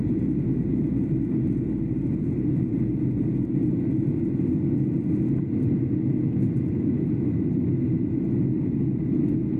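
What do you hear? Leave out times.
Airliner cabin noise in cruise flight: jet engines and airflow making a deep, even rush with a faint high steady whine over it.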